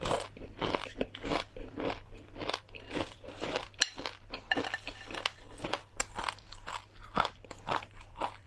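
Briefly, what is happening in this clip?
Close-miked crunching and chewing of crispy fried perilla with seeds and chili crisp: a dense, continuous run of sharp crackles. A low steady hum runs underneath.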